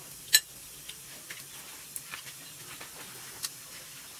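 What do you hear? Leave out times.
A person eating: chewing and mouth sounds with scattered sharp clicks and clinks.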